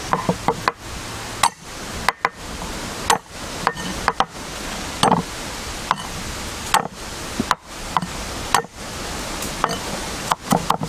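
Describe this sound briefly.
Knife chopping in irregular strokes.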